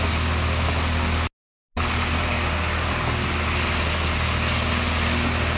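Steady low hum with an even hiss over it from a stovetop while sliced beetroot, carrot and potato fry in a pan. The sound cuts out for about half a second roughly one and a half seconds in.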